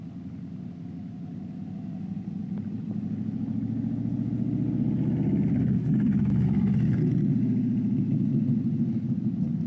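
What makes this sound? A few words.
race car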